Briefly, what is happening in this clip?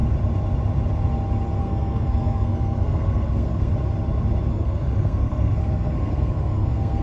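Steady low engine drone and road noise heard inside a semi-truck's cab while it drives at road speed.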